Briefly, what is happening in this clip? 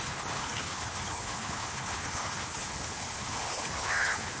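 Backyard water fountain splashing, a steady patter of falling droplets.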